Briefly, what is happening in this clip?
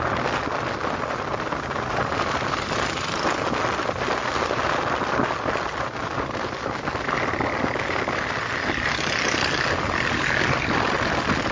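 Wind rushing over the microphone with engine and road noise from a moving motorcycle, a loud steady rush.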